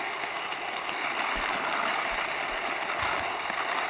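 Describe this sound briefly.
Hornby model train running on its track, the small electric motor whirring and the wheels rattling over the rails.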